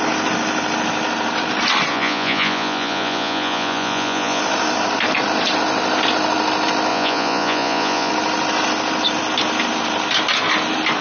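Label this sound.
excavator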